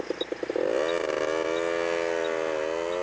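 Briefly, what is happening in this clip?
A vehicle engine idling with a fast, even pulse.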